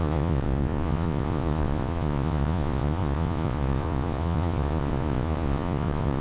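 Motorcycle engine running steadily while riding, its note dropping slightly about half a second in.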